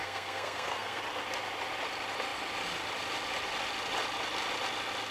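Small motorcycle engine running steadily at low speed, a constant low hum, with tyre and road noise from riding over cobblestones.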